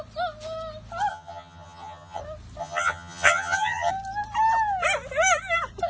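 A dachshund giving excited high-pitched yips, whines and barks in greeting. A few short calls come early, then they come thicker and louder from about two and a half seconds in, with one longer drawn-out whine in the middle.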